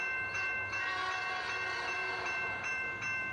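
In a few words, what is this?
train horn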